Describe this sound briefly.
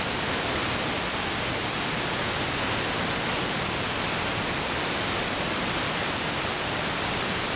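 Steady static hiss from an SDRplay RSP1 software-defined radio receiving in AM on an aircraft-band air traffic control frequency, with no transmission on the channel: dead air between transmissions.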